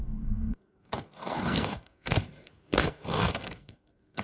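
Cardboard box and packaging being handled, heard as several separate bursts of rustling and scraping with near silence between them. A low steady hum cuts off about half a second in.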